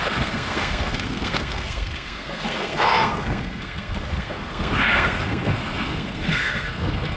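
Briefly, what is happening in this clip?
Wind buffeting the microphone over sea water lapping against a small boat's hull. A few short, louder rushing bursts come through.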